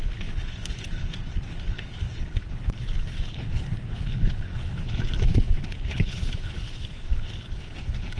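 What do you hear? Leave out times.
Giant Anthem SX mountain bike running fast down a dirt singletrack: tyres on dirt and a constant rattle of chain and frame with many small clicks, under a low wind rumble on the microphone.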